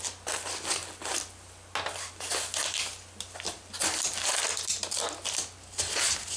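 Clear plastic parts bags crinkling and small parts being set down on a plastic table: irregular rustles and light taps throughout, over a faint steady low hum.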